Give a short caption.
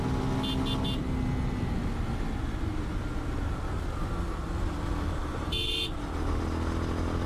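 Motorcycle engine and exhaust running under way in traffic. Its pitch climbs as it accelerates and drops back at gear changes several times.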